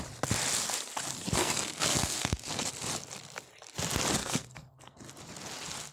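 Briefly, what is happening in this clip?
Dry, papery banana leaf sheaths being pulled and torn off a banana trunk by hand, a dense run of crackles, rustles and snaps close to the microphone.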